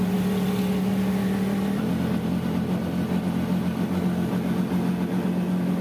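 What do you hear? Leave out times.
Vehicle engine running at a steady speed while moving through city traffic, its drone holding a near-constant pitch with a couple of small shifts.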